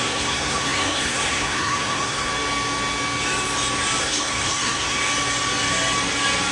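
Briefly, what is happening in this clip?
Handheld hair dryer running steadily, an even whooshing rush with a thin steady whine over it.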